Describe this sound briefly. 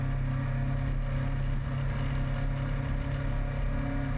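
Suzuki GSR750's inline-four engine running at a steady cruise while the motorcycle rides along, its note holding fairly level throughout, with a constant rush of road noise.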